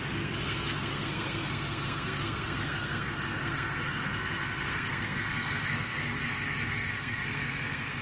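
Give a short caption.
Ford 6.0 Powerstroke V8 turbodiesel running steadily at idle.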